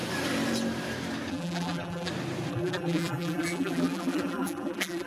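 A steady low engine drone, with a few sharp clicks near the end.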